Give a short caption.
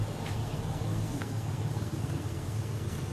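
Steady low background rumble, with faint wavering tones above it.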